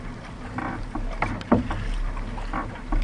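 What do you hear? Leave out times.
Kayak paddle strokes.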